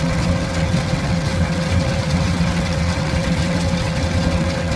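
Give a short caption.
Tractor engine running steadily under load while driving a GIAMPI STAR 1800 Plus tractor-mounted nut harvester, its inter-row arm's sweeper rotor spinning, with a steady whine over the engine drone.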